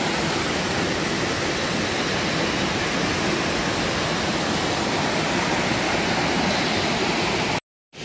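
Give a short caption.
Waterfall pouring into a rocky pool: a steady, dense rushing of falling water.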